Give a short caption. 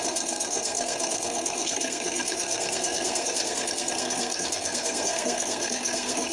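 Homemade single-cylinder four-stroke spark-ignition engine with a rotary valve and glass cylinder, running steadily on petrol vapour with a fast, even mechanical clatter.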